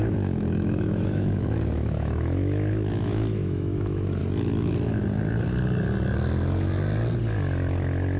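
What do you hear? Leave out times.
Dirt bike engine running hard while being ridden, its pitch rising and falling again and again as the throttle is worked.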